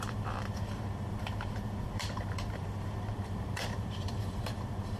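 A few light, separate clicks and taps from a small cardboard Nespresso capsule sleeve being handled, the sharpest about two seconds in and twice more near the end, over a faint steady hum.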